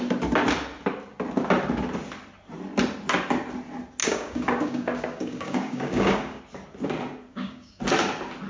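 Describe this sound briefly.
A puppy barking while it plays with an empty plastic bottle. The bottle knocks and crackles repeatedly as it is pushed over a tile floor.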